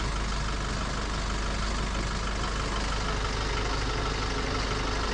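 Patrol pickup truck's engine idling with a steady, unchanging hum.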